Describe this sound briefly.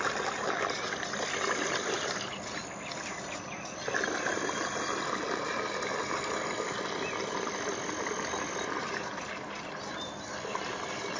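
Water churning and splashing from a small homemade RC boat's motor-driven paddle blades as it runs on open water.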